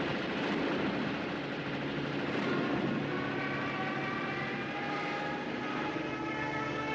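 Propeller warplane diving: a steady rushing engine roar, joined about two and a half seconds in by a high, multi-tone whine that climbs slowly in pitch.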